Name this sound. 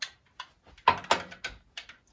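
utensil stirring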